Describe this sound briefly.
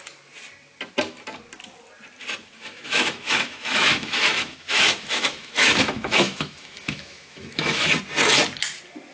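Utility knife cutting through the paper facing of a gypsum drywall board along the snapped fold: a series of scraping strokes of the blade dragging through the paper.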